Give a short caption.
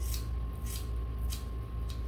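Hair-cutting scissors snipping into the ends of a lock of hair, point cutting.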